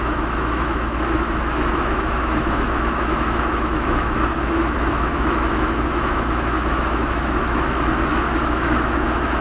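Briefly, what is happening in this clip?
Car driving at steady speed, heard from inside the cabin: constant engine and tyre road noise.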